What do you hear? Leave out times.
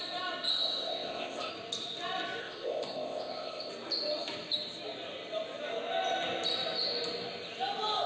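Basketball game sound in a large gymnasium: a ball being dribbled on the hardwood court amid indistinct crowd chatter, all echoing in the hall.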